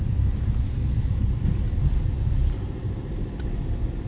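Steady low rumble of a moving car's engine and road noise, heard from inside the cabin; it eases a little about two-thirds of the way through.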